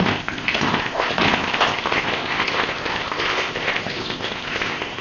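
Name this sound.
rain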